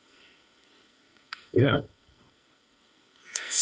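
A single soft spoken "yeah" about two seconds in, then the breathy start of "it's" near the end; between the words the audio drops to dead silence.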